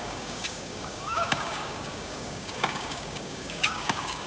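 Tennis rally: rackets striking the ball, a crisp crack about once a second, with short rising squeaks just before two of the hits.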